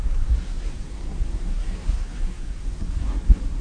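A steady low electrical hum with soft, irregular low thumps.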